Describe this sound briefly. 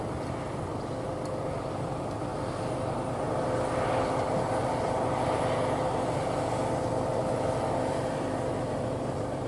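Claas Lexion 670 combine harvester working under load in barley.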